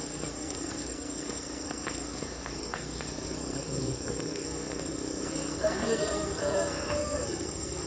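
Insects keep up a steady high-pitched drone. A few faint ticks sound in the first half, and about five and a half seconds in there is a brief faint call.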